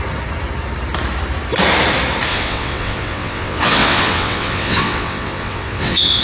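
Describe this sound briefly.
Badminton rally.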